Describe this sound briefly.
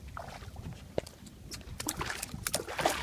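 A hooked fish thrashing and splashing at the water's surface as it is reeled in.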